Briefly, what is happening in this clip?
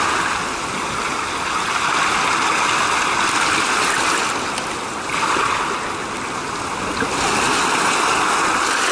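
Ocean surf washing onto a beach.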